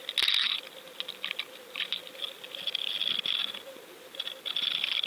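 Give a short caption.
Underwater crackling and clicking picked up by a GoFish Cam hanging on a bottom-fishing rig.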